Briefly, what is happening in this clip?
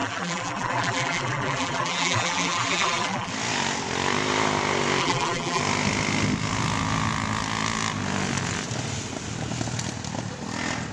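Several ATV engines racing together, revving up and down as the quads accelerate and slow around the track.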